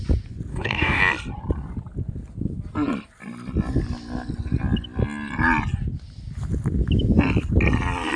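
Dromedary camels mating: a series of loud, coarse, pulsing groans and bellows, with the couched female calling open-mouthed as the male mounts her.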